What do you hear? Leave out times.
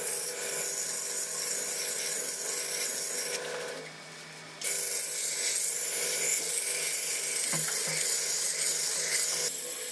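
Wood lathe running with a steady hum while a hollowing tool cuts inside the spinning wooden bowl, a continuous scraping hiss.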